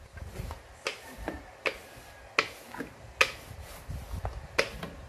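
Rolling pin being rolled back and forth over bread dough on a silicone baking mat. A run of sharp, irregular clicks and knocks comes roughly every half second to second over a low rumble.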